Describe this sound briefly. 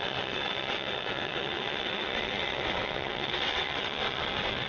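Airbus A380's four jet engines running at taxi power.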